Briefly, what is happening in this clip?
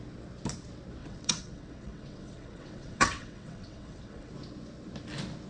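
Kitchen utensils handled on a countertop.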